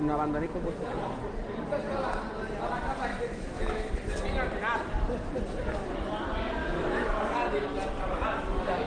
Caminando por la calle Calderería Nueva, Granada - Paisaje sonoro Calle Calderería Nueva
Calle Calderería Nueva, 18010 Granada.
Caminando calle abajo. Grabado con ZOOM-H1.